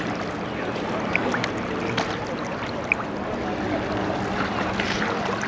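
Shallow, calm sea water splashing and sloshing around waders and a swimming child, over a steady low hum, with a couple of brief high voice-like blips.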